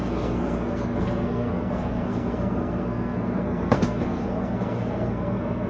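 Steady machine hum with a few constant tones, like an appliance or fan running, and a single sharp click about three and a half seconds in.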